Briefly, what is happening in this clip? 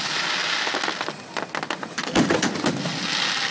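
Aerial firework shells bursting.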